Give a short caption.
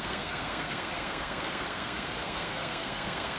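Waterfall cascading down a rock face and splashing over boulders: a steady, loud rush of water.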